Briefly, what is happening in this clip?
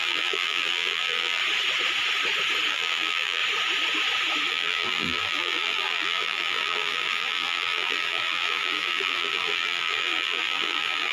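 Shallow stream water running steadily over rocks, a constant rushing hiss.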